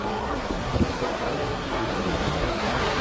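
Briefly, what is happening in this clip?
Rough sea surf washing against rocks, with wind buffeting the microphone: a dense, steady rushing that slowly builds.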